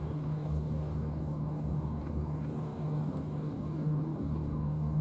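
Two cats eating wet food from plastic dishes, with faint small ticks of chewing and licking, over a steady low hum.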